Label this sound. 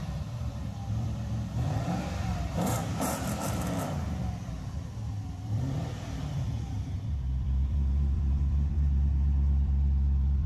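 car engine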